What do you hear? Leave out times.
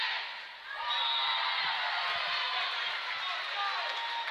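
Volleyball rally in a gym: players and spectators calling and cheering, with sharp smacks of the ball being hit and bouncing on the hardwood floor.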